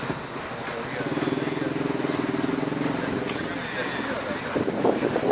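A motor vehicle engine running close by, swelling for about three seconds and then fading, over street noise, with wind buffeting the microphone near the end.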